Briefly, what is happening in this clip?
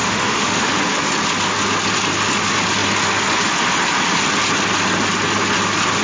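Kubota DC70 Plus combine harvester running steadily as it cuts and threshes lodged rice: a continuous engine and machinery hum.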